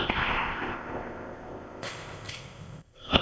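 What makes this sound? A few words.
air pistol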